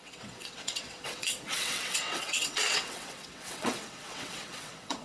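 A man's handling noises as he comes into a room: a door handle and key rattling, clothing rustling, then several sharp clicks and clatters of things being put down. The loudest clatter comes about three seconds in, with another knock about a second later.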